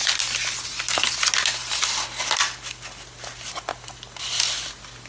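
Paper being handled: crinkling and rustling of tissue paper and a small scrap of brown paper bag as the page is turned and pressed down, with many quick ticks and rustles in the first half, then sparser ones and a short soft rustle near the end.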